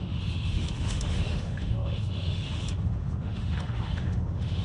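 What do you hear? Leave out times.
Steady low wind noise on the microphone.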